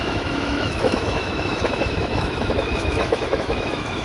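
Motorcycle running along a rough, rocky dirt road, its rumble mixed with rattles and short knocks from the bumps and a steady high whine.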